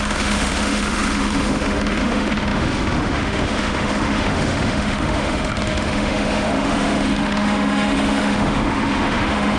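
Rescue helicopter flying low overhead, its rotor and turbine a loud, steady drone with a constant low hum.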